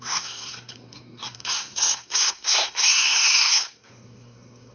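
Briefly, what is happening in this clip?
RC car's electric motor and gears whirring in many short, stuttering bursts.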